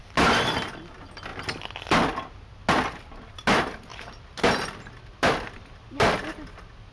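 A wrecked Bosch CRT television being smashed with hammer blows, its plastic casing and glass cracking and breaking. There are eight heavy strikes, about one a second, starting about half a second in.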